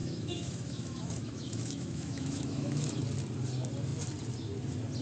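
Street ambience: small birds chirping over a steady low hum of traffic.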